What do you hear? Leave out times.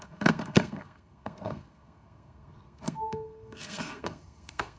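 Handling noise of a USB-C charging cable and power banks on a desk.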